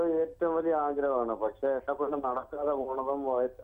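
A caller talking over a telephone line, the voice narrow and thin with nothing above the phone band.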